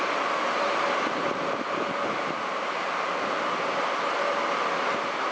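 Diesel locomotive's engine running steadily as it rolls slowly in, a steady drone with a faint pitched hum in it.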